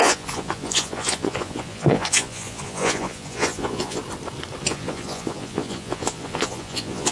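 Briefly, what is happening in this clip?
Bites and chewing into a black, sesame-crusted mammoth bun sandwich: crisp crust crunching in many short crackles, a few bites sharper and louder than the rest.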